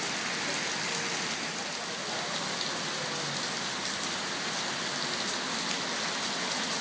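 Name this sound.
rain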